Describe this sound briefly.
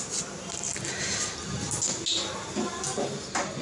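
Hands squeezing and patting a soft mashed potato-and-bread mixture in a plastic bowl and pressing it flat on the palm: irregular soft pats and small clicks.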